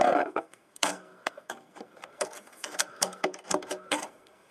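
Irregular clicks and scrapes of a small screwdriver working among the wires in a radio's metal chassis: a dense cluster at the start, then scattered clicks that stop about four seconds in.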